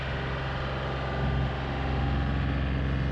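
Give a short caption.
Diesel engine of a John Deere compact tractor with a front-end loader, running steadily as the tractor drives up to a tree stump.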